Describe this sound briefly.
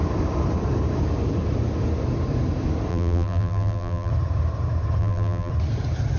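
Diesel locomotive engine running with a steady, deep rumble, close at hand.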